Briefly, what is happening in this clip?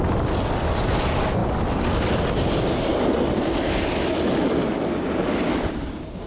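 Wind buffeting an action camera's microphone at speed on a ski run, mixed with the hiss and scrape of edges sliding over packed snow.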